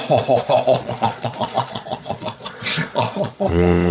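A voice making wordless humming and 'mm' sounds in short syllables, ending in a long held hum near the end.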